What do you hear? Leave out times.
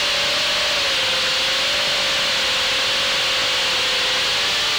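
Brushless motors and propellers of an FPV quadcopter whining steadily, heard up close from the onboard camera, the pitch rising and falling with the throttle over a constant rushing hiss.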